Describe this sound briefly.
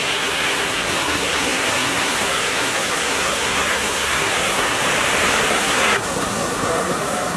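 Ocean surf breaking and washing up a sandy beach: a continuous rush of white water.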